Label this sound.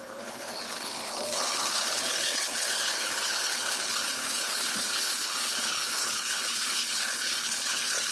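polisher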